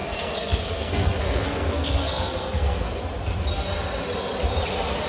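Handball bouncing on a wooden sports-hall floor during play, with sneakers squeaking in short high chirps and players calling out.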